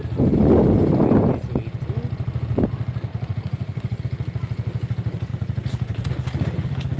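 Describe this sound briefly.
Small motorcycle engine running at low road speed with an even pulsing beat.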